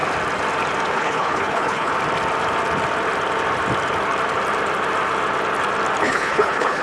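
Bilge pump discharge from a wooden cruiser's hull outlet, a steady stream of water splashing into the river.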